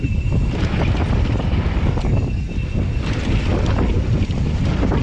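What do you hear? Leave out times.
Wind buffeting the microphone of a Santa Cruz Nomad mountain bike descending a dirt trail at speed, over tyre noise on the dirt and frequent rattles and knocks from the bike over bumps.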